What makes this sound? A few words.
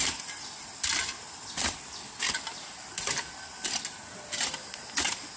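strikes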